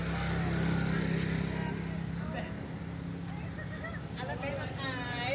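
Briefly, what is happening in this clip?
Street traffic: motor vehicle engines running and passing.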